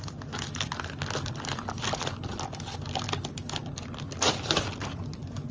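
Clear plastic bag crinkling and crackling as a binder is pulled out of it, in a busy run of short crackles with a louder burst of them about four and a half seconds in.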